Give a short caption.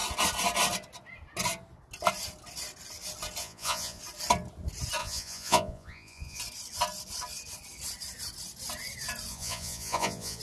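Brass wire brush scrubbing the rusty steel of a rear brake backing plate and wheel hub, cleaning off rust.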